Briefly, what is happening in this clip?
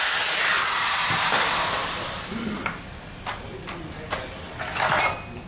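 Compressed air hissing from an air line into a freshly patched tubeless scooter tyre.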